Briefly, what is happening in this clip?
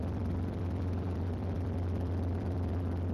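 Robinson R22 Beta II helicopter's four-cylinder Lycoming piston engine and rotors running in flight, heard from inside the cabin. It is a steady, loud low drone with a buzz that does not change.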